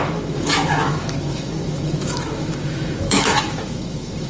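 Steel spoon stirring fried cauliflower into gravy in a nonstick kadai, with a few clinks and scrapes of the spoon against the pan. The sharpest clink comes about three seconds in.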